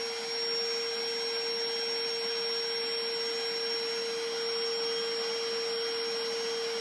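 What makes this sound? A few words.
carpet cleaner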